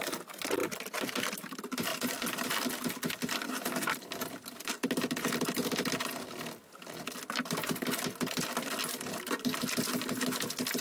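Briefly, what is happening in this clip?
Dense, rapid clatter of sledgehammer blows and fired-clay bricks and mortar breaking off a brick wall and tumbling onto rubble, with hardly a pause.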